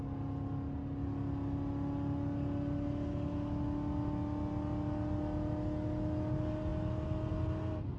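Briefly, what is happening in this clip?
Ford Mustang 5.0 V8 engine heard from inside the cabin, held at a steady high drone under throttle at highway speed.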